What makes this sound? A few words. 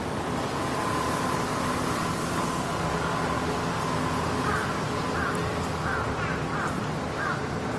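crow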